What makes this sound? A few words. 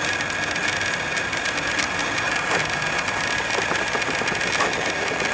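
ambience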